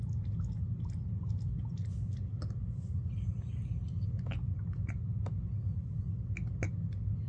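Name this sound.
toy bottle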